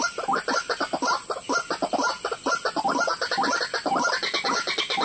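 White-breasted waterhen (ruak-ruak) calling: a fast, unbroken run of croaking notes, about eight a second.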